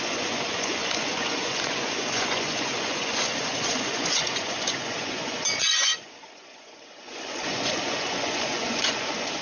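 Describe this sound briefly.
Stream water rushing steadily over rocks.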